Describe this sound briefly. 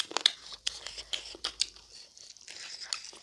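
Close-miked eating sounds: wet chewing, lip smacks and crunchy bites of smoked pork and rice.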